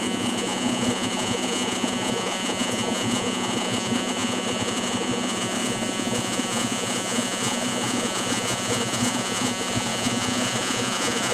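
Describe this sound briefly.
Wood lathe running steadily with a hum while a turning tool cuts a spinning block of hard hickory, a continuous hiss of cutting.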